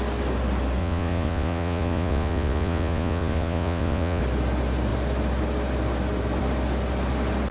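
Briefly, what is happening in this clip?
A powerboat's engine running steadily under way, with water and hull noise, heard from inside the half cabin.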